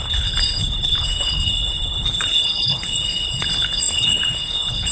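Many small Japanese wind bells (fūrin) ringing together in the wind: several high, steady, overlapping tones over a low background rumble.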